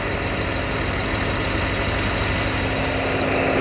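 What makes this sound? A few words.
diesel engine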